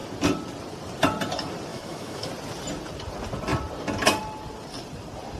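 Metal clicks and scrapes of a screwdriver prying the steel pad retaining spring off a Ford Focus Mk3 rear brake caliper. There are several sharp clinks, some with a brief ring, and the loudest comes a little past four seconds in.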